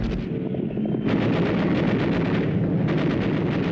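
Anti-aircraft machine-gun fire in a rapid, continuous stream of shots over a low rumble, as a warship is attacked from the air.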